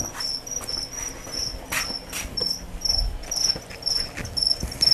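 A cricket chirping steadily, short high chirps at about three or four a second. A couple of knocks from things being handled come about two seconds in.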